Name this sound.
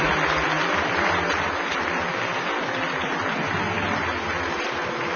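crowd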